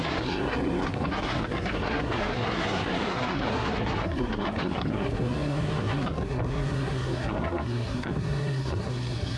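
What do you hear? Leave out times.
Motorcycle engine running steadily at cruising speed, with wind rushing over the microphone.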